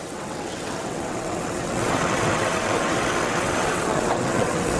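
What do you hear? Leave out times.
Okuma MC-50H horizontal machining center running a dry cycle.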